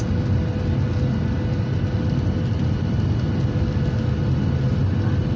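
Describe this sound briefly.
Steady cabin noise of a jet airliner on final approach, heard from a window seat over the wing: a deep rumble of engines and airflow with a steady hum running through it.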